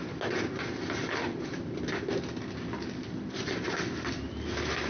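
Thin white packaging wrap rustling and crinkling in the hands as a small parcel is unwrapped, in irregular bursts with a sharp crackle about half a second in.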